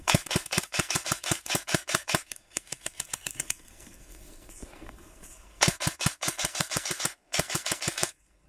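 Airsoft guns firing rapid full-auto bursts: a long burst, fainter scattered fire, then two more bursts that stop about a second before the end.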